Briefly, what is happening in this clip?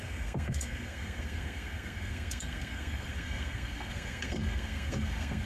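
Room tone: a steady low hum with a scattered handful of small, sharp clicks and taps.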